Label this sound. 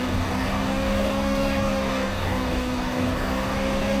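hum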